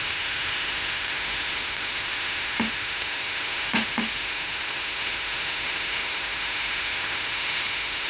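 Chopped onions starting to sizzle in a stainless steel frying pan with a spoon of sunflower oil, a steady hiss, with a few light clicks of a metal spoon against the pan about one and a half to three and a half seconds in.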